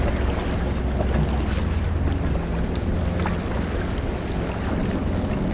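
Steady wind rumbling on the microphone, with choppy seawater washing against shoreline rocks.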